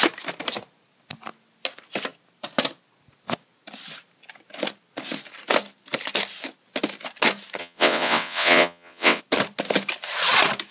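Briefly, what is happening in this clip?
Plastic VHS cassettes and their cardboard sleeves being handled and turned over: irregular clicks and clacks of plastic with short scraping and rustling sounds.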